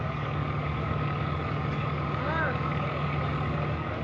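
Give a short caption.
Diesel engines of two tractors, a Swaraj 855 and a Preet 6049, running hard as they pull against each other in a tug-of-war.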